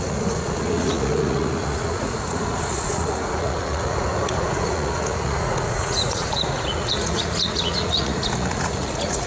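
Outdoor ambience with a steady low rumble; about halfway through, a run of quick, high chirps starts up, a few a second, and comes back near the end.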